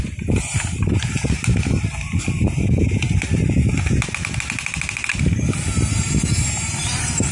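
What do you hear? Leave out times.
Toy RC bulldozer's small electric motors whining while its plastic tracks clatter over dry sticks and dirt, with scattered sharp clicks and snaps.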